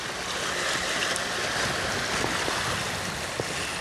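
Sea water washing against shoreline rocks: a steady rushing hiss that swells slightly through the middle, with a few faint clicks.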